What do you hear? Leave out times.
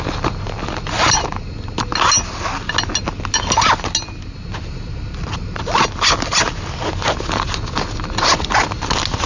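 Fabric tool bag handled with gloved hands, giving irregular rustling, zipper and scraping noises. Metal rods inside give sharp clicks as they knock together.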